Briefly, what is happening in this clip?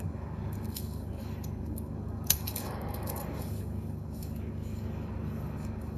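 Handling of stainless-steel wristwatches over a steady low room hum.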